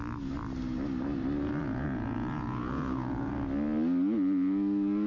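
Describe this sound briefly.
2022 KTM 250 XC-F four-stroke single with an FMF titanium silencer, being ridden hard on a dirt track.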